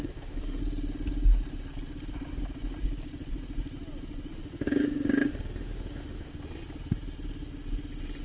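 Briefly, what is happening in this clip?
Sport quad ATV's engine running as it rides a rough dirt trail, the throttle rising and easing, with several sharp knocks and rattles from the bumps.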